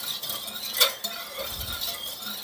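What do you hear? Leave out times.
Wire whisk stirring a thin milky mixture of coconut milk and half-and-half in a metal saucepan, with steady scraping and irregular light clinks of the whisk against the pot.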